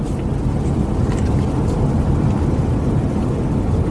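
Steady low rumble of a car driving, engine and road noise heard from inside the cabin.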